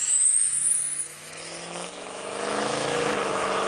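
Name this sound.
diesel truck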